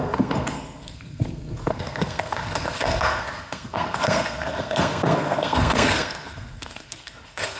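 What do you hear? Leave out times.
A small cardboard box being opened and unpacked by hand on a plastic tool case: cardboard and paper rustling with irregular taps and knocks.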